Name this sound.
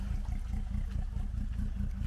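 SUV engine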